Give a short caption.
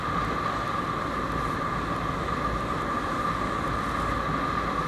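Motorcycle cruising on an open road, heard through an action camera's built-in microphone.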